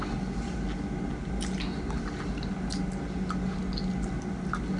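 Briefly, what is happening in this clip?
A person bites into a small 'baby mango' fruit, skin and all.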